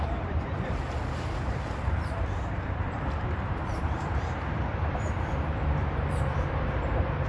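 Boat motor idling with a steady low rumble.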